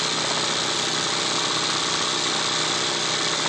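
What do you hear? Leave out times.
Sewing machine stitching hand-guided free-motion embroidery, running continuously at high speed with a steady mechanical drone.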